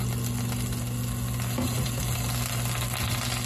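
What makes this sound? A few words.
frying food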